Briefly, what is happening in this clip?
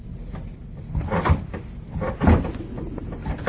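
Rope strands rustling, swishing and clicking as they are handled and pulled tight while braiding a bronc rein.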